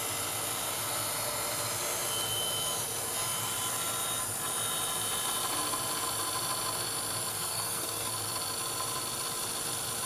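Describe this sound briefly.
Laguna 14BX bandsaw with a coarse carbide blade resawing a board of dried old oak: a steady cutting noise with a high hiss as the piece is fed through.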